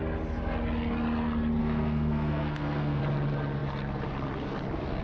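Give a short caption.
Helicopter flying overhead: a loud, steady drone with the fast beat of its rotor blades.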